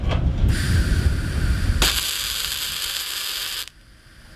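MIG welding arc on steel plate: a steady sizzling crackle starts under a second in, grows stronger about two seconds in and stops suddenly near the end as the arc is broken. A low rumble underneath fades out about two seconds in.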